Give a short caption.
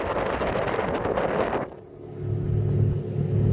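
Boat under way with a Mercury 80 EFI outboard.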